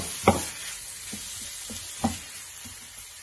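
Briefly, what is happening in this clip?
Garlic, onion and sliced beef sizzling in sesame oil in a frying pan, with a wooden spatula knocking and scraping on the pan as it stirs.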